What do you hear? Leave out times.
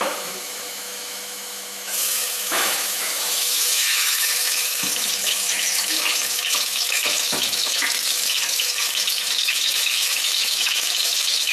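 Oil with ground black pepper sizzling and crackling in an aluminium stockpot on a gas burner, growing louder as it heats, with a few light knocks.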